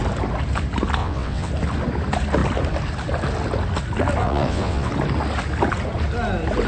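Footsteps wading through shallow floodwater, with irregular sloshing splashes over a steady wash of outdoor noise.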